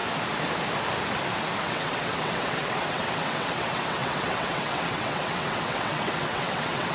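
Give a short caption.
Shallow stream running over rocks.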